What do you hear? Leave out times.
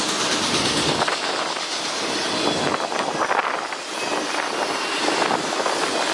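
Freight train of autorack cars rolling past: a steady rumble and rattle of steel wheels on the rail, with repeated clacks as the wheels pass over rail joints.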